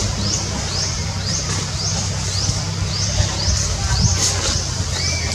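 High, quick rising chirps repeated evenly about twice a second, from a small calling animal, over a steady low rumble.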